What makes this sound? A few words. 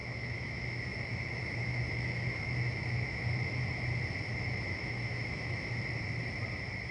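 tone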